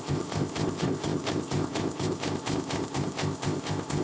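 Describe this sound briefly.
CNY portable computerized embroidery machine stitching steadily, with a rapid, even rhythm of needle strokes as it sews through thick fabric laid over foam for raised 3D embroidery. It runs without the crunching "kruk kruk" knock it makes on thick material at its standard setting, a sign that it has been adjusted correctly for thick fabric.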